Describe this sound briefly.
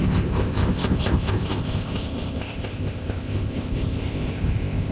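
Freight cars of a slow-moving freight train rolling past with a steady low rumble.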